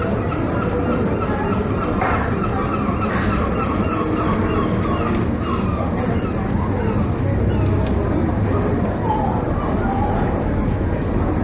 Rue de Lille
World listening day
Pedestrian street+restaurant at Lunch time